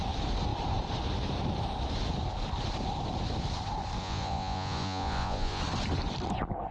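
Whitewater rushing and spraying around a surfboard riding a wave, mixed with heavy wind buffeting on an action camera's microphone. The noise is steady, then drops away abruptly near the end.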